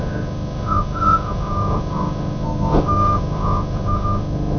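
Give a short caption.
Ford F-250 pickup's engine running at low speed, heard from inside the cab.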